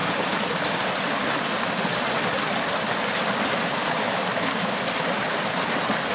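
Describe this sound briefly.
Water falling down a rock face, a steady splashing hiss.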